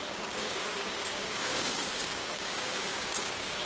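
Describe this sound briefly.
A flying insect buzzing close by, a faint steady hum that wavers on and off, with a few brief rustles in the grass.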